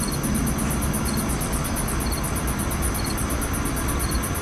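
Night insects chirping: a fast, even pulsing trill high up and a short triple chirp about once a second, over a low, steady engine rumble.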